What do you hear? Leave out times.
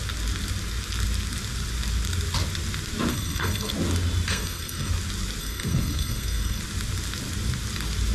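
A grated potato, carrot and onion fritter bound with egg and flour sizzling steadily in a nonstick frying pan.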